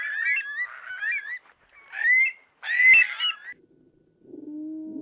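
A roost of Eurasian curlews calling, many overlapping rising whistled calls, with one sharp crack about two and a half seconds in. From about four seconds in, the same recording is played slowed down, turning the calls into low, drawn-out rising tones.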